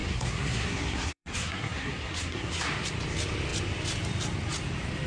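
Steady low rumble of passing motor traffic. After a brief dropout, a knife slices through a bundle of lemongrass stalks with rapid, evenly spaced chopping clicks, about three to four a second.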